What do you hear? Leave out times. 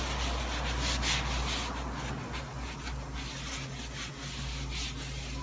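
Foam applicator pad rubbing in repeated strokes across a plastic engine cover, spreading a vinyl and plastic dressing, over a steady low hum.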